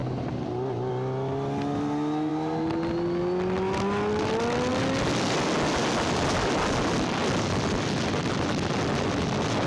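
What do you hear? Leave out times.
Heavy motorcycle engine accelerating hard through the gears.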